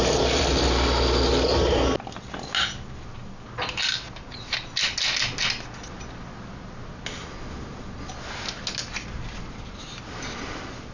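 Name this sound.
drill press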